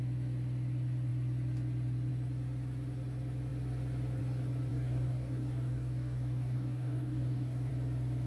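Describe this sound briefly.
A fishing boat's inboard diesel engine running steadily under way, a constant low drone.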